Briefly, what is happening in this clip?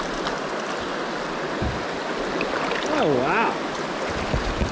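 Steady noise of a river's current running, with no break.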